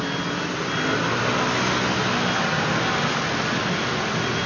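Steady rushing of street traffic, growing louder about a second in and then holding steady.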